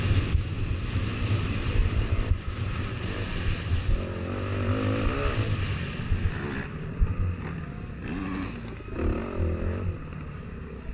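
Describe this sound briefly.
Dirt bike engine heard from the onboard camera, revving up and falling back again and again through the gears at race speed, with wind noise and knocks from the rough track.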